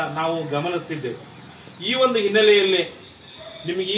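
A man speaking in Kannada close to the microphone, in two phrases with a pause between, over a steady high-pitched insect drone like crickets.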